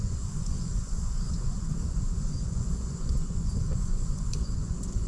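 Outdoor camp ambience: insects, likely crickets, chirring steadily at a high pitch over a steady low rumble, with a few faint clicks.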